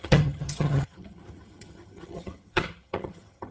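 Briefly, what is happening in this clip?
Handling noise while stripping orange 10-2 electrical cable.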